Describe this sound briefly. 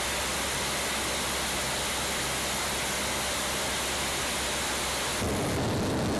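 Fuel-converted F135 model jet engine lighting up and running.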